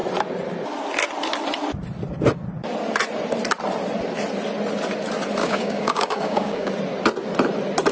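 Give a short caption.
Handling of clear plastic storage boxes: close-up tapping, clicking and scraping of plastic on a hard surface.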